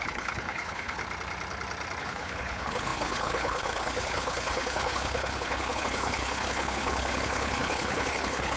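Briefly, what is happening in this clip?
Vintage Fordson tractor engines running steadily under load while pulling ploughs.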